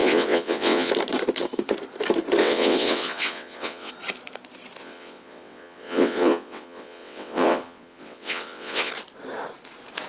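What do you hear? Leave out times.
Crinkling and rustling of Pokémon card packaging and booster pack wrappers being handled.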